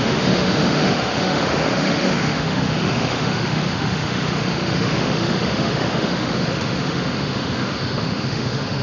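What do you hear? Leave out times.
Steady outdoor background noise: an even wash of sound with a thin, high insect drone running through it. No monkey calls stand out.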